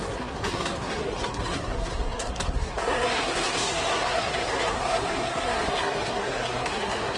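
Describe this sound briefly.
760 mm narrow-gauge forestry train running, its wheels clicking and clattering over the track.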